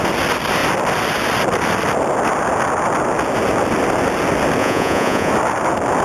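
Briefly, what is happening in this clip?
Onboard sound of an electric FPV Raptor RC plane in flight: a loud, steady rush of wind over the camera mixed with the noise of its motor and propeller.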